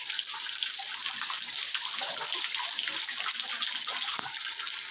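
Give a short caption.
Strong jet of water gushing steadily from the open end of a 1-inch pipe, driven at full pressure by a 12 V DC water pump, splashing as it lands.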